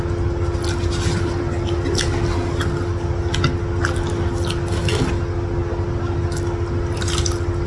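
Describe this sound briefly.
Close-miked chewing and biting of satay, grilled chicken and beef skewers in peanut sauce, with wet squishing mouth sounds and many sharp clicks, over a steady low hum.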